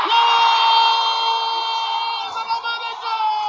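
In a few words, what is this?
commentator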